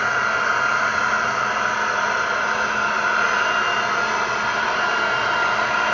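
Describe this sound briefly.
G-scale model Dash 9 diesel locomotives rolling downgrade in full dynamic braking: a steady whir with a constant hum, growing slightly louder as the train approaches.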